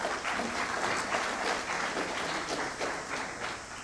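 Audience applauding steadily, a dense patter of many hands clapping that eases slightly near the end.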